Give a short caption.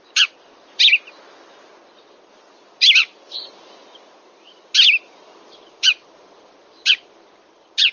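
House sparrow chirping.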